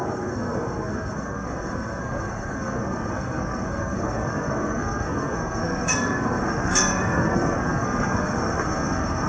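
Vintage PCC streetcar rolling along its rails toward the listener: a steady rumble that grows louder as it nears, with two sharp metallic clicks about six and seven seconds in.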